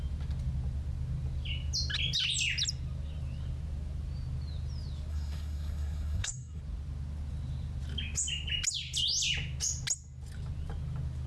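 Caged pica hueso singing in two short bursts of fast, high chirping notes, one about one and a half seconds in and a longer one near the end, with a few soft chirps and a single sharp note between. A steady low hum runs underneath.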